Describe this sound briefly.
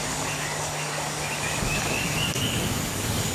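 Forest ambience.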